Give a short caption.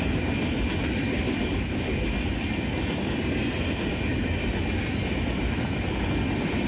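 Double-stack intermodal freight train passing close by: a loud, steady rumble and clatter of the well cars' wheels on the rails. A thin, steady high tone runs through it.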